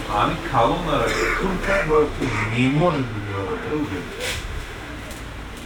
berlin, walterhöferstraße: zentralklinik emil von behring, raucherbereich - the city, the country & me: emil von behring hospital, smoking area
phoning man
the city, the country & me: september 6, 2012
Walterhöferstraße, Berlin, Germany, 6 September 2012, 12:45